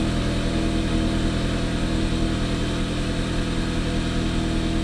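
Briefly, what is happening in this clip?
2011 Audi TT 2.0 TFSI turbocharged four-cylinder on a cold start.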